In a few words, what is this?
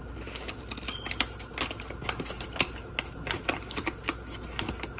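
kitchen clatter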